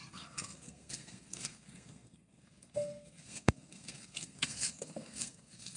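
A kitten mewing faintly, one falling cry near the start, among scattered light ticks and taps, with one sharp click about three and a half seconds in.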